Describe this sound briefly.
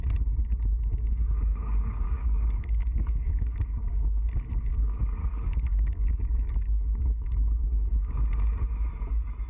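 Heavy wind buffeting and rumble on an action camera carried by a mountain biker riding a rocky trail, with constant knocks and rattles from the bike jolting over stones.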